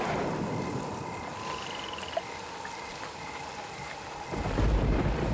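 Rain falling steadily, with a high chirp repeating evenly throughout. About four and a half seconds in, a car's engine rumble comes in and grows louder as the car approaches.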